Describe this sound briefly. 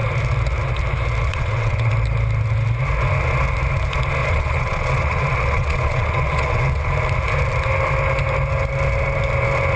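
Steady low rumble of wind buffeting the microphone of a camera riding on a fast-moving kite buggy in a storm, mixed with the buggy's wheels running over wet ground. The rumble shifts in strength a few times.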